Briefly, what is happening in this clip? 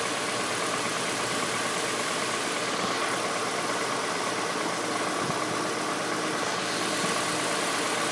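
2000 Honda Accord's 2.3-litre four-cylinder engine idling steadily.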